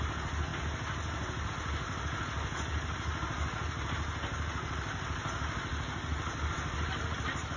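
Small gas engine of a portable concrete mixer running steadily at a low, even idle.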